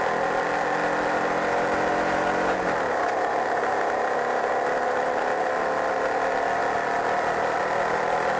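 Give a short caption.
Open-wheel race car's engine running hard on track.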